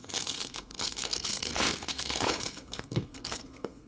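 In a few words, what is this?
foil wrapper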